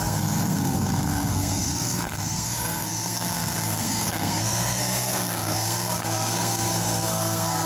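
Backpack two-stroke petrol brush cutter (1.3 kW) running at high speed while cutting dry grass. Its engine note dips and picks up again several times as the cutting head meets the grass.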